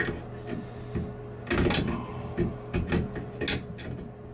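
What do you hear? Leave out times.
Adjustable pliers clinking and knocking against a chrome sink drain trap as its slip nut is worked loose: irregular metal clicks.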